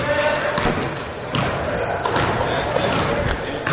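Basketball being dribbled on a hardwood gym floor, a few bounces ringing in a large echoing hall, under a low murmur of background voices.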